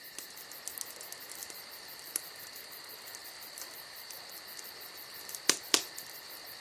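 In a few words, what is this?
hoot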